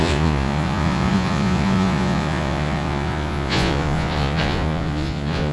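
1986 Volvo front-loader garbage truck's diesel engine running steadily while its hydraulic arms lower the emptied steel bin, with a metallic clank at the start and a few more from about three and a half seconds in.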